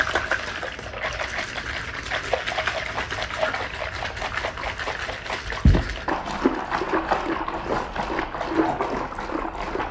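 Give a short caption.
A bottle of pulpy peach nectar being shaken hard to mix the pulp.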